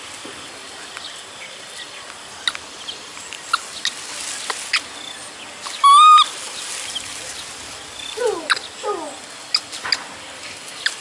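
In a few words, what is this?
animal call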